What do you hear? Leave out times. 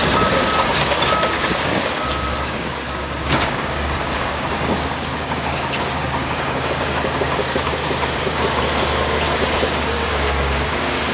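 Bulldozer diesel engine running steadily.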